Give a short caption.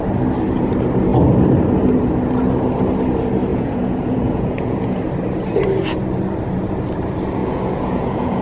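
Steady low rumble with a constant hum, like an engine running at idle, with a few faint clicks scattered through it.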